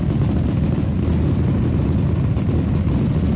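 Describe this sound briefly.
Mascletà fireworks: a loud, dense barrage of firecracker and shell explosions, the bangs coming so fast that they run together without a break.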